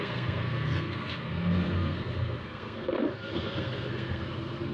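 Honda Beat scooter engine idling with the CVT cover off, with one short, loud squeak a little over two and a half seconds in. This is the 'pinched mouse' CVT squeal, which the mechanic traces to a dry front pulley whose three balls lack grease.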